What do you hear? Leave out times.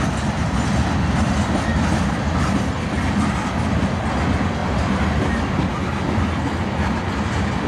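Manifest freight train cars (boxcars, tank cars, autoracks) rolling past: a steady rumble and clatter of steel wheels on the rails, with many sharp clicks throughout.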